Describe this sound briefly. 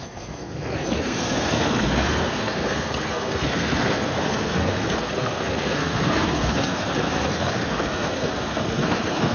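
Lake spillway outflow running high.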